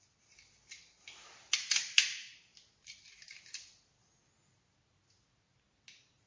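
Sharp clicks and scrapes from a Bosch Aerotwin flat wiper blade's rubber insert and its fittings being worked by hand. The sounds come in an irregular run, loudest in a quick cluster about two seconds in, with one more click near the end.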